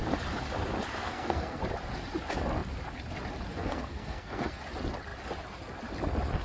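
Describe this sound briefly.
Wind buffeting the microphone over water rushing and splashing along the hulls of a Hobie Tandem Island sailing kayak under sail in choppy sea, rising and falling in uneven surges.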